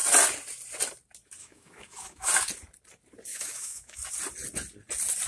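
Gritty scraping of sand: a shovel scooping leveling sand and a paver block being worked into the sand bed, in about four irregular strokes with short gaps.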